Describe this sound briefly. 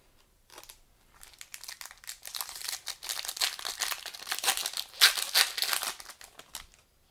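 Foil wrapper of a hockey card pack being torn open and crinkled by hand.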